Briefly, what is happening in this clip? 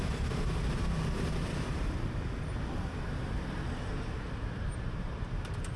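City street traffic of cars and motorbikes heard from a moving cyclo: a steady low rumble of engines and tyres.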